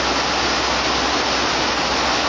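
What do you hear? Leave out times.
Waterfall: a sheet of water pouring over a dam's spillway onto rocks below, an even, unbroken rush of falling water.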